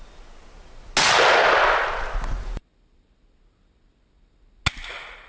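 Two shotgun blasts. The first, about half a second in, rings on loudly and then cuts off abruptly. The second, near the end, is a sharp crack with an echo fading over about a second.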